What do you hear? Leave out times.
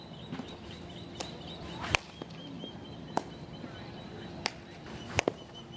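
Sharp cracks of a softball infield drill, the bat striking balls and balls smacking into leather gloves.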